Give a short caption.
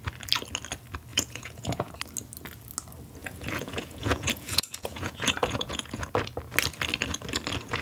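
A person chewing raw Hanwoo beef close to the microphone: a steady run of small wet clicks and smacks of mouth and teeth on soft raw meat.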